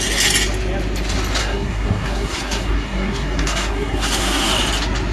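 Diesel engine of a Kenworth T360 tilt-tray tow truck running steadily while it winches a damaged truck onto its tray, with short hisses near the start and again about four seconds in.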